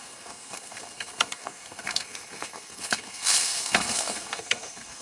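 Footsteps crunching on a dirt path strewn with dry leaves, in uneven steps, with a louder rustle about three seconds in.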